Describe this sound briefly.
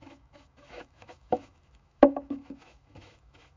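A brush scrubbing the bare wooden inside of a beehive box, sweeping out dirt and debris, with irregular sharp knocks as it strikes the floor and walls.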